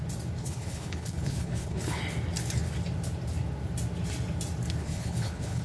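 Silicone spatula scraping sticky honey out of a measuring cup, a few faint soft scrapes, over a steady low hum that sets in suddenly at the start.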